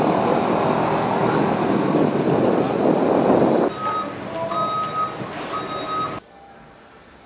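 Loud, even street noise with a vehicle running, then a few short high tones at different pitches, cut off abruptly about six seconds in.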